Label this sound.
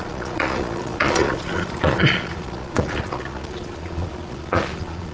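stirring spoon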